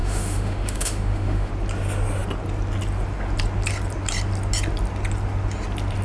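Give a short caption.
A person chewing and slurping instant noodles close to the microphone, with many short wet mouth clicks and smacks and a few brief slurps, over a steady low hum.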